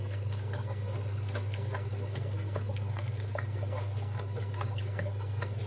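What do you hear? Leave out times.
1961 Hoover Keymatic 3224 front-loading washing machine churning a load of clothes in water: a steady motor hum with continual sloshing and splashing in the drum.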